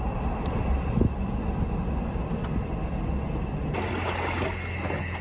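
Road noise heard inside a moving vehicle's cabin: a steady low rumble of engine and tyres. About three and a half seconds in it settles into a steadier low hum.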